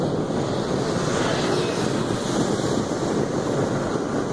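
Steady rushing noise of a moving vehicle, with wind buffeting the phone's microphone.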